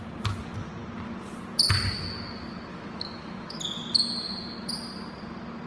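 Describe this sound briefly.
Basketball bouncing on a hardwood gym floor, echoing in the hall, with short sneaker squeaks on the court.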